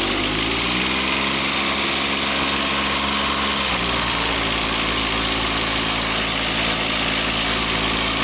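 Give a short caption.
Riding mower's small diesel engine catching after cranking and coming up to speed.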